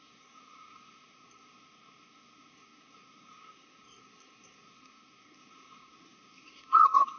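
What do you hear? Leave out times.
A flock of small songbirds feeding, giving short high chip notes scattered throughout, with a few quick trills.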